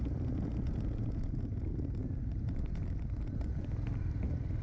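Yamaha R15 V3's single-cylinder engine running steadily under way, with wind rushing over the microphone.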